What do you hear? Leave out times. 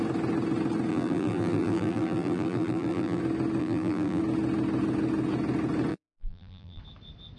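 Motor of a DIY mini tractor running steadily with a dense, engine-like mechanical drone.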